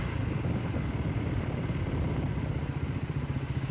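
Triumph Scrambler 400X's single-cylinder engine running steadily with a rapid, even pulse while the bike is ridden, with wind blast on the helmet-mounted microphone.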